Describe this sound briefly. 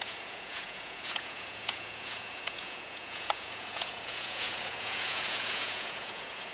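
Dry grass rustling and crackling underfoot.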